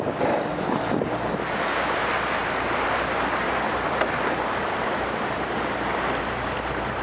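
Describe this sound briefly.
Wind on the microphone and rushing water from a Cabo 45 Express sportfishing boat underway, over a steady low engine drone.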